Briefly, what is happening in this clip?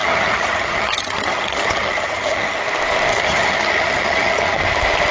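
Steady wind hiss on the microphone, with a few sharp wooden clicks and taps from a knife worked against a willow fireboard.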